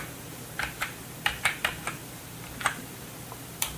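Computer keyboard keystrokes as a password is typed in at a Raspberry Pi login prompt: about ten sharp key clicks at an uneven pace, several in a quick run about halfway through.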